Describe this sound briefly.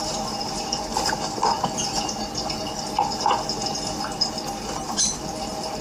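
Lovebirds chirping in quick, high, irregular peeps, played through a laptop speaker.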